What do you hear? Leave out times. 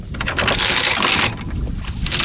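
Anchor chain rattling quickly as it pays out over the boat's bow while the anchor is carried up the bank, in two spells.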